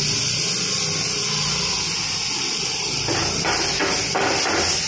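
Onion-and-spice masala sizzling steadily in a non-stick frying pan as chopped green capsicum is added. From about three seconds in, a wooden spatula scrapes and stirs through the pan in a quick series of strokes.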